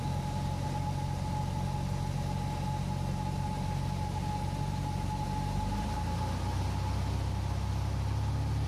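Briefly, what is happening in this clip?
A 1958 Cessna 172's six-cylinder Continental O-300 engine and propeller running steadily, heard inside the cabin in a spiral descent.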